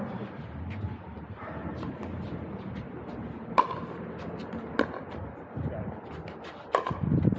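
Paddles striking a plastic pickleball in a rally: a string of sharp pops, the first and loudest about three and a half seconds in, the rest following about half a second to a second apart. Men's voices come in near the end.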